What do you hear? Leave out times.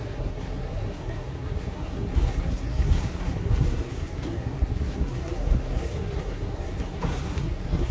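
Inside a BYD/Alexander Dennis Enviro400EV battery-electric double-decker bus on the move: a steady low rumble from the road and running gear. Over it is a faint steady whine from the electric drive, with a few sharp knocks and rattles from the body and fittings.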